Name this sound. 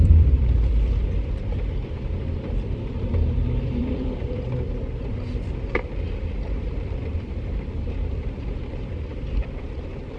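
vehicle engine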